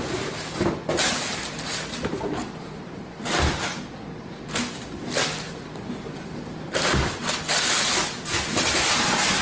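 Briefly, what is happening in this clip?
Sneakers being packed into a cardboard shoebox: tissue paper rustling in long stretches as it is folded over the shoes, with several sharp knocks as the shoes are set down and the box and lid are handled.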